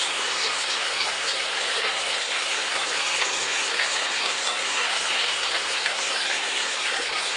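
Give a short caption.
Steady running water, like a stream or water feature.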